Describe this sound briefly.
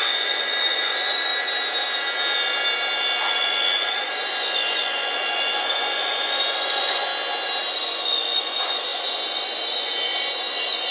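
Five-axis CNC mill cutting, a steady high-pitched spindle-and-cutter whine of several held tones.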